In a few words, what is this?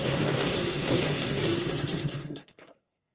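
sewing machine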